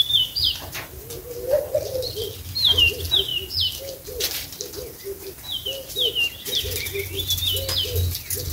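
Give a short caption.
Small wild birds chirping over and over in short high calls.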